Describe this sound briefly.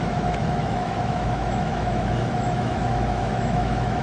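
Cargo ship Bahri Jeddah droning as it passes close along the quay.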